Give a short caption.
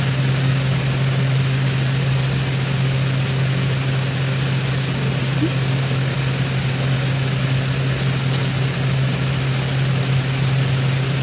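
A steady low machine hum with a constant hiss over it, unchanging in level throughout.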